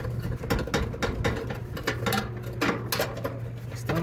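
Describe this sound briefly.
Irregular clicks and knocks of a clothes dryer's idler pulley and tensioner bracket being handled and fitted by hand beside the drive motor, with a steady low hum underneath.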